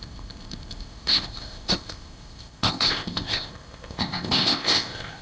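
Plastic ruler, pencil and card being handled on a table: a few sharp clicks and knocks, then a stretch of scraping and rustling near the end.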